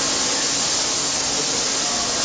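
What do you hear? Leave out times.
DECKEL MAHO DMC 80 H hi-dyn horizontal machining center running, with a steady hissing rush of coolant spraying inside its enclosure and a faint hum.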